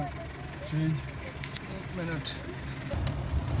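Jeep engine running and tyres on a gravel track, heard from inside the jeep, with a low rumble that grows louder about three seconds in. Faint voices talk over it.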